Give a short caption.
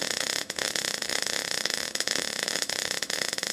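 MIG welding arc in short-circuit transfer running a root pass with 0.035-inch ER70S6 steel wire from an Eastwood MIG 250: a steady, dense crackle as the wire repeatedly shorts into the weld pool.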